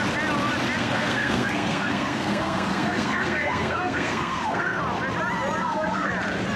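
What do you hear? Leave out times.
A pack of hobby stock race cars running at racing speed on a dirt oval, their engines revving up and down throughout as the cars pass and overlap, with voices mixed in underneath.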